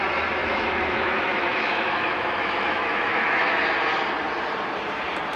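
ATR 72 turboprop airliner's twin engines and propellers running as it rolls out along the runway after landing: a steady rushing engine noise that swells a little about three and a half seconds in.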